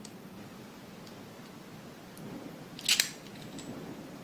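Brass lock plug being slid into its brass cylinder housing, pushing out the steel follower rod: a short metallic scrape with a few clicks about two and a half seconds in, otherwise near silence with faint ticks.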